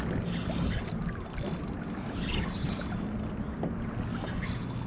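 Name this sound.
water lapping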